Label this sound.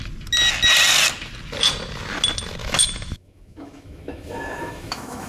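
impact driver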